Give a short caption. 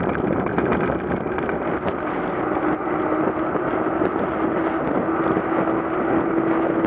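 Steady rushing of wind and road noise picked up by a camera riding on a road bicycle in motion.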